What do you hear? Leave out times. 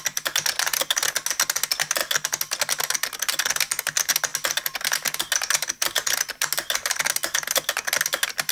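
Fast continuous typing on an AT&T 56k 460 ACW terminal keyboard with AT&T magnetic separation switches. These are a clicky, thunky design in which a magnet acts as the clicker and tactile element.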